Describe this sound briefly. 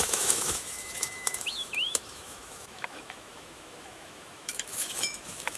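Bamboo leaves and stems rustling as someone pushes through a dense thicket, with a couple of short bird chirps.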